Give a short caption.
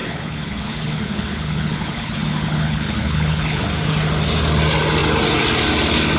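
Class 52 'Western' diesel-hydraulic locomotive with twin Maybach engines, working hard as it approaches at speed.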